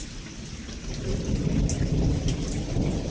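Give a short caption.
Rolling thunder over steady rain.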